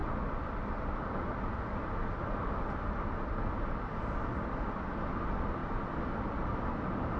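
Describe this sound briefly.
Car driving at highway speed.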